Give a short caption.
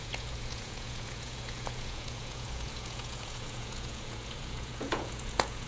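Browned ground beef crumbles sizzling faintly in a skillet, with scattered crackles and a few light clicks of a utensil stirring the meat.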